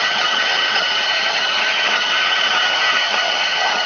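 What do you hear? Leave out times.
Makita 18 V cordless portable bandsaw cutting through 2-inch schedule 40 steel pipe, its motor and blade giving a steady high whine under load.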